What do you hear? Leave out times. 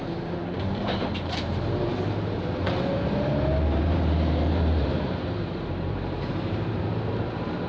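Engine and road noise heard from inside a moving bus.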